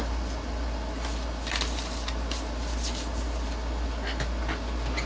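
Light handling sounds: scattered small clicks and rustles as a white packaging box is moved and set down on a desk, the sharpest tap near the end. A steady low hum runs underneath.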